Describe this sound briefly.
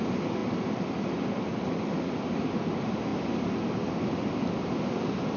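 Whitewater of Tanner Rapids on the Colorado River rushing steadily, an even, unbroken noise of churning water.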